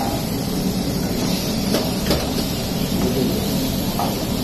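Metal spoon stirring diced potatoes in a pan, with a few sharp clinks against the pan near the start and around two seconds in, over a steady hiss.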